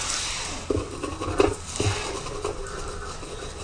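A pen tip scratching into the wax layers of an encaustic painting board in short strokes, carving a line, pressed hard to cut it deeper.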